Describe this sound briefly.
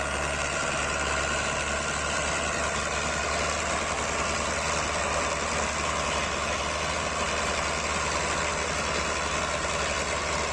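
Two diesel farm tractors running hard together, a steady engine drone whose pitch wavers a little as they labour. They are straining to pull a combine harvester on a trailer through soft sand, rear wheels slipping and throwing dust.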